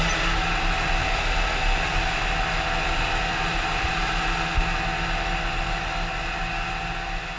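John Deere 6110 tractor's four-cylinder turbodiesel engine running steadily under way, heard from inside the cab. A single sharp knock comes about four and a half seconds in, and the sound slowly fades near the end.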